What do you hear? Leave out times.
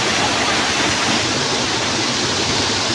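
A sheet of water falling from a ledge into a pool, splashing into the foaming surface below: a steady, even rush of falling water.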